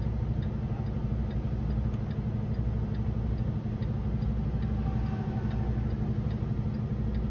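Semi-truck diesel engine running steadily at low speed, heard from inside the cab. A light, regular ticking about twice a second runs over it.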